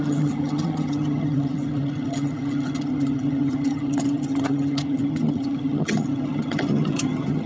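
A few sharp clicks and clanks of bicycle parts being handled as a rear wheel is taken out of the frame, over a steady low hum. The loudest click comes about two-thirds of the way through.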